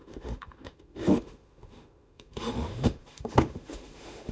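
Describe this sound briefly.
A cardboard shipping case being opened by hand and its sealed card boxes taken out: irregular knocks and thumps of cardboard, with rustling and a few longer scrapes.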